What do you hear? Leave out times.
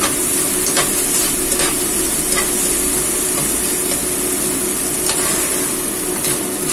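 Chopped food sizzling in a nonstick frying pan, with a spatula stirring and scraping it.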